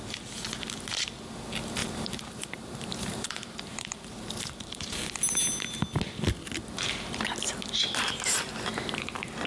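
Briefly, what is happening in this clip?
Paper sauce packet crinkling and crackling as cheese sauce is squeezed out onto french fries, in scattered sharp clicks.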